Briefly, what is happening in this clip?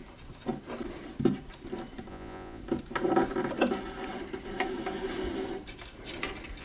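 Hands handling thin wires and working them through holes in a wooden dollhouse wall: irregular rubbing and rustling with light taps and clicks.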